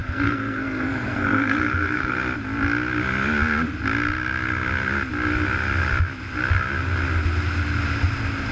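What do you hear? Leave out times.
A race quad's (ATV's) engine running hard, its pitch rising and falling with the throttle. Scattered knocks and rattles come through as it crosses rough dirt.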